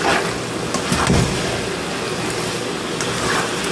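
Rice noodles and vegetables sizzling gently in a nonstick frying pan as they are stirred and tossed with a spatula, with a few short scrapes of the spatula against the pan, the loudest about a second in.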